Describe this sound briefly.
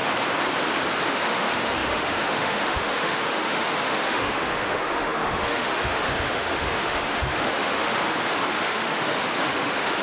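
Shallow rocky stream rushing and splashing over rocks in a steady loud wash.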